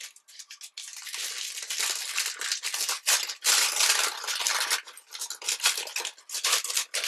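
Paper crinkling and rustling in an irregular run of crackles, starting about half a second in, as a striped paper gift bag is handled and worked open.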